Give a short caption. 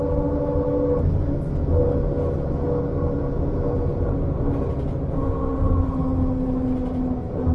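2001 Berkhof Premier AT 18 articulated trolleybus running, with an electric whine of several steady tones over a low rumble.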